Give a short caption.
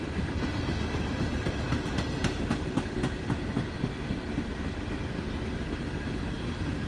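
Freight train's coal hopper cars rolling past close by: a steady rumble of steel wheels on rail with clicks at the rail joints and a faint high ringing above it.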